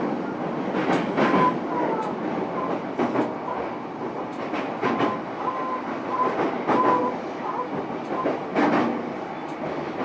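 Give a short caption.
JR East E233-series electric train heard from inside a motor car while running between stations.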